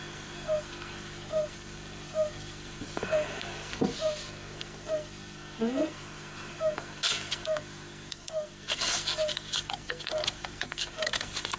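Frogs calling in the background: one short chirp repeated at a steady pace, slightly faster than once a second. In the middle a cluster of crackling clicks comes from handling.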